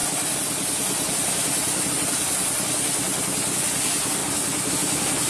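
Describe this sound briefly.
Wet sandblaster blasting: a steady, loud hiss of the water-and-sand jet leaving the nozzle, over an engine running steadily at an even pitch.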